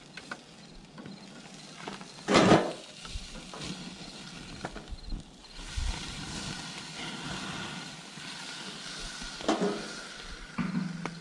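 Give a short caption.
An even hiss with scattered clicks and knocks for most of the stretch.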